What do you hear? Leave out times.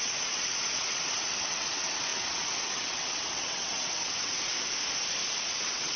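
Small waterfall pouring down a rock face: a steady rush of falling water.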